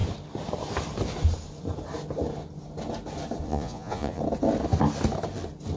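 Rubbery reusable overshoes being stretched and slid over work boots: soft rubbing and rustling, with a few light knocks and one sharper knock about four and a half seconds in.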